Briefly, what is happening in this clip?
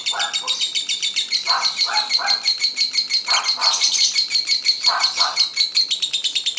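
A lovebird's 'ngekek panjang': one long, unbroken, rapid high-pitched chattering trill that runs on without a pause.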